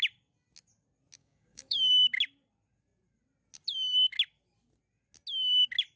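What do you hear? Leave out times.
A caged prenjak klawu (ashy tailorbird) sings loud, clear whistles.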